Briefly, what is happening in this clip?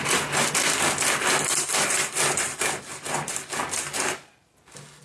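Ice clattering and crunching as an aluminium ice-cream pot is twisted back and forth by hand inside an ice-packed bucket.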